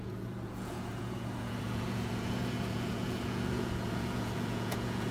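Shaker incubator running, rotating at about 60 revolutions per minute: a steady electric hum from its motor and fan under a rushing hiss of moving air, which grows a little louder about half a second in.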